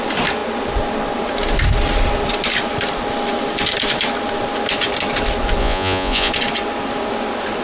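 Typing on a computer keyboard: irregular bursts of keystrokes, over a steady faint hum.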